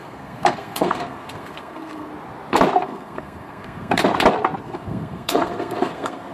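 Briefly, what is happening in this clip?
Wing Chun wooden dummy (mook jong) struck by hands and forearms.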